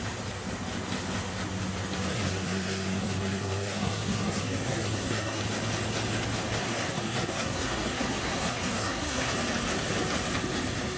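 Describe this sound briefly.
Steam locomotive B25 03, a four-cylinder rack-and-adhesion tank engine built in Esslingen in 1902, running with its train.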